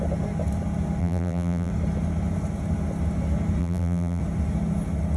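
Steady low hum inside the cabin of a Boeing 737-900 waiting on the ground, the aircraft's engines and air systems running at low power.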